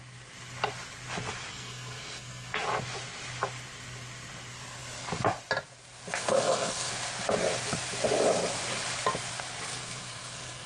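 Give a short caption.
Curry vegetables frying in a pan.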